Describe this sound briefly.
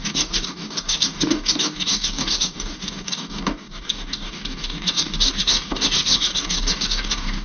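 Fingers rubbing briskly back and forth over a scratch-art card, wiping loose flakes of scraped-off black coating from the surface. The strokes are rapid and continuous.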